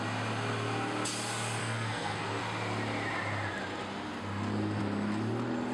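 A motor vehicle's engine running loud and close, cutting in suddenly just after the start, with a low steady hum that shifts in pitch in a few steps. A short burst of hiss about one and a half seconds in.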